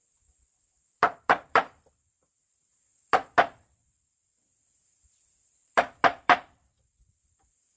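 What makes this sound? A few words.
wood strikes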